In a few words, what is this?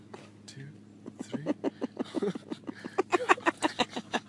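laughter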